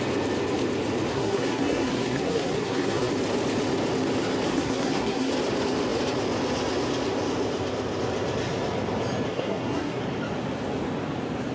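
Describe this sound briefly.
Freight train wheel noise: empty open hopper cars rolling by with steady clatter.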